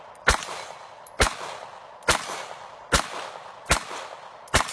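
Six shots from an Honor Defense 9mm pistol fired in a steady string, about one a second. Each report is followed by a short echo that fades away.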